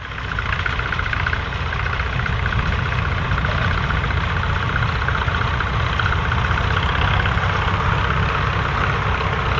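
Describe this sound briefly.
Fiat 615DT tractor's diesel engine running steadily under load, working hard while it pulls a three-furrow plough.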